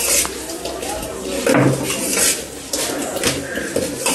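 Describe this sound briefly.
Kitchen metalware clattering: a stainless steel strainer bowl and a stone weight being set and shifted on an aluminium pot lid, with a few sharp clanks.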